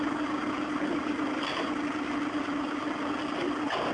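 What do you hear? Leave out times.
Steady hum of an idling vehicle engine.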